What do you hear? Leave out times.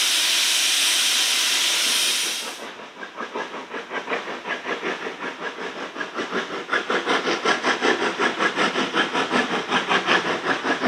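Steam locomotive.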